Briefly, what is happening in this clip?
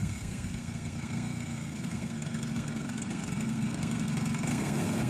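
Piped ZDZ 90 two-stroke gas engine of a large RC Extra 330 idling as the plane taxis in after landing, growing steadily louder as it comes closer.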